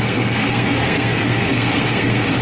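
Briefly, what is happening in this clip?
CC203 diesel-electric locomotive's GE 7FDL-8 V8 diesel engine running steadily at idle, a constant deep drone with a thin steady whine above it.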